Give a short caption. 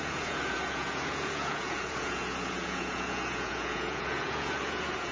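Diesel engine of a compact four-wheel-drive backhoe loader running steadily under load as it drives and pushes gravel with its front bucket. Its note shifts a few times as it works.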